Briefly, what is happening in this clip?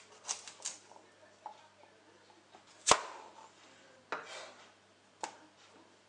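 Kitchen knife cutting a raw sweet potato on a cutting board: irregular sharp knocks as the blade goes through and meets the board.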